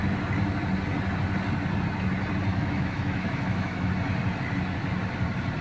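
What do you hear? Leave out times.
Heavy truck's diesel engine running steadily while driving, heard from inside the cab with road noise.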